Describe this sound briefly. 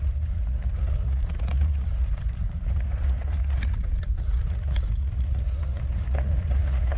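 A mountain bike ridden at speed over a dirt and gravel forest trail: a steady tyre and wind rumble on the camera microphone, with frequent small clicks and rattles from the bike over the rough ground.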